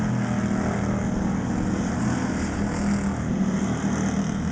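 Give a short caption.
Pure stock dirt-track race cars' engines running hard as the field races around the oval.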